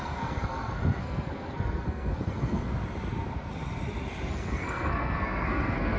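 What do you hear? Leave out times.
Two Airbus A320-family jet airliners passing low overhead on final approach, one after the other.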